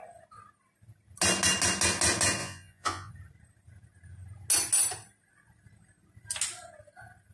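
A spoon clinking against a stainless steel bowl: a quick run of about eight taps, then two shorter clatters, as milk powder is knocked off the spoon into the bowl.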